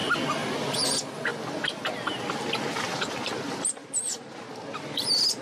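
Newborn long-tailed macaque giving short, high-pitched squealing cries: one about a second in, one near four seconds, and a longer one about five seconds in.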